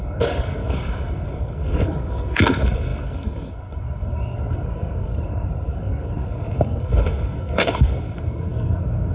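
Two sharp impact cracks from pitched baseballs reaching the plate, about five seconds apart, the second the louder, over open-air background noise.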